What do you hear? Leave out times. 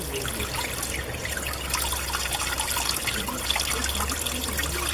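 Valley stream water flowing steadily, a continuous babble of running water with small splashy ticks throughout.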